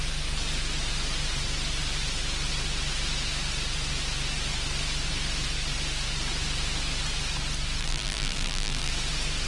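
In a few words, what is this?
hiss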